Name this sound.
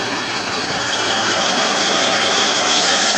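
bulldozer engine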